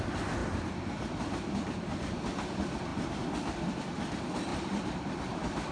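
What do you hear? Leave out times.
Diesel-hauled express passenger train passing through a station at speed.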